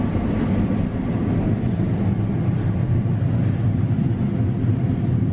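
Combine harvester running steadily under load, its header cutting and feeding tall soybeans, a loud even low rumble with a rushing mechanical noise over it.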